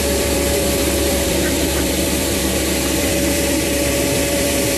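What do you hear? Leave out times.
Steady drone of running machinery, with a constant whine and a low hum that do not change.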